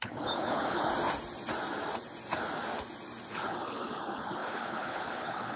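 Airway Sanitizor Mark V vacuum cleaner switched on about a quarter second in. It runs with a steady loud rush of motor and air drawn in through its open inlet, with no hose fitted. A few brief changes in the sound come as a hand is held at the inlet to feel the suction.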